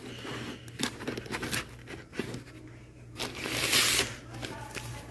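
Comic books being flipped through and shifted in a box: a rustle with soft clicks and scrapes, and a louder rustle about three and a half seconds in.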